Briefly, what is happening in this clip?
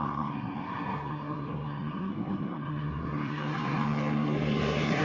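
Turbocharged side-by-side UTV engine (a 168-hp Turbo S) under hard throttle, holding one steady high-revving note and growing steadily louder as the machine comes closer.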